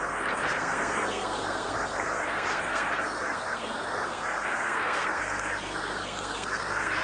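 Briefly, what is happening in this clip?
Shallow river water rushing steadily over a stony riffle.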